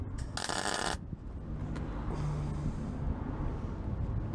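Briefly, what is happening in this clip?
MIG welder tack-welding a steel repair patch in place.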